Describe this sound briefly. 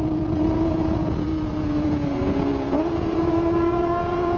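Kawasaki ZX-25R's 250 cc inline-four engine running at high revs under way, heard from the rider's helmet with wind rush underneath.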